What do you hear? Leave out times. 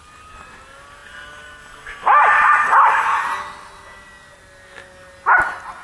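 Australian shepherds barking.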